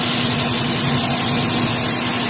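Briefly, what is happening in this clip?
Compressed-air paint spray gun hissing steadily as it sprays paint, over the constant hum of the air compressor running.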